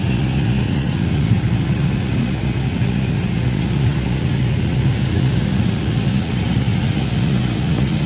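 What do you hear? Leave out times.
A steady low hum.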